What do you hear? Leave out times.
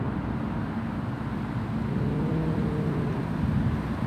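Stray cat growling: three drawn-out moaning growls that rise and fall in pitch.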